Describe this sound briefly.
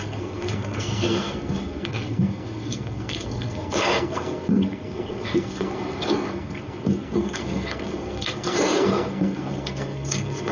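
Close-miked wet eating sounds: fingers mashing rice and dal on a plate and mouthfuls being chewed, with many small wet clicks and a few louder squelches spread through.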